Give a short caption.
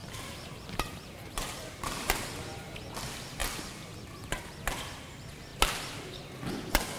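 Badminton rally.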